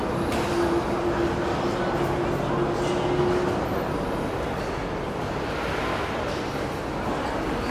Lübeck airport, departure hall - security processing line
recorded around security lines. you can hear the crates with hand luggage being pushed on steel spools along the security tables. since the departure hall in Lübeck is only a huge tent sounds of roaring plane engines pour through the walls.
Lübeck Airport (LBC), Lübeck, Germany